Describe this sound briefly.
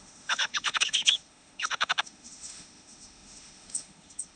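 Large niltava nestlings begging at the nest: a steady series of faint, high, thin calls.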